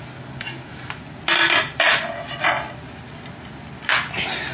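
Three sharp clinks of something hard being handled, each with a short ring: two about half a second apart a second in, and a third about three and a half seconds in.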